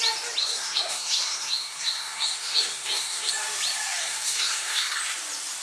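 A bird repeating a short, high, downward-sweeping chirp about three times a second, in a steady series that fades out near the end.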